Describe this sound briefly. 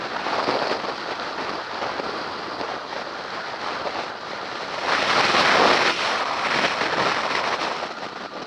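Mountain bike tyres rolling on coarse tarmac at speed, with wind rushing over a head-mounted action camera's microphone.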